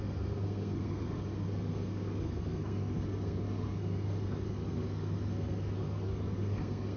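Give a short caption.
Indesit IDC8T3 8 kg condenser tumble dryer in its cooldown phase, drum turning and fan running with the heater off: a steady low hum and rumble, with scattered light clicks.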